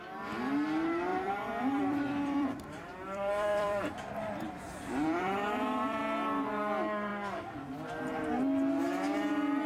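Cattle mooing: several long calls, one after another and overlapping, each rising and then falling in pitch.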